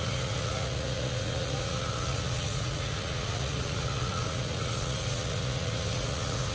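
Belt grinder running, its abrasive belt grinding a metal electric-iron base plate held against it: a steady motor hum under a dense hiss, swelling a little as the plate is pressed and moved.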